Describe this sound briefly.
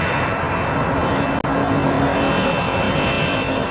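Boeing 777 airliner on final approach with gear down.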